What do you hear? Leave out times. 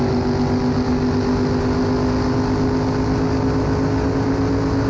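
1972 Sanger shovelnose hydroplane's engine running under way, heard from on board.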